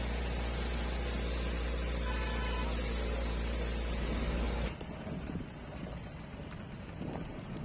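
A steady low rumble with hiss. About four and a half seconds in it changes abruptly to a vehicle's engine and road noise with wind on the microphone while riding along a road.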